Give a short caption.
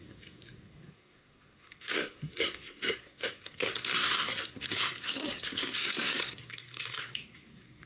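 Close-up chewing of crunchy cacao protein granola clusters: dense crackling crunches in several bouts.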